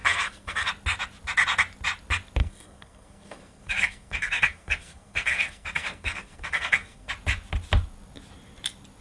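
Wide-tip Uni Paint marker writing on black paper: a run of short scratchy strokes as letters are written, a pause of about a second, then a second run of strokes.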